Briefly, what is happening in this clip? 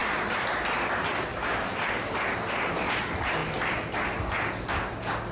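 A crowd applauding in a hall.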